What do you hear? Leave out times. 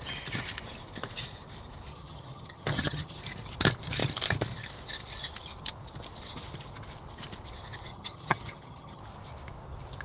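Split firewood and a small log knocking and scraping against each other and the fire-ring stones as they are stacked into a log cabin fire lay.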